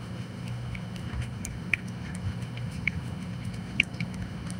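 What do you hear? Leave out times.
Cat eating wet chicken paté from a glass saucer: soft, irregular smacking and chewing clicks, a few of them louder, with a faint steady low hum underneath.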